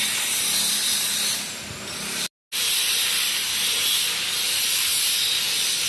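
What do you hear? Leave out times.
Steady, loud hissing workshop noise from metalworking, as when metal is ground.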